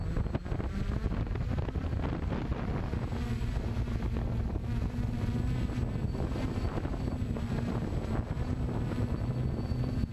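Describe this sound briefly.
Hexacopter's electric motors and propellers, heard from its own onboard camera, buzzing steadily with prop-wash wind on the microphone.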